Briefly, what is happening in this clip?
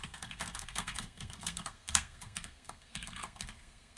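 Typing on a computer keyboard: quick, irregular keystrokes coming in runs with short pauses between them.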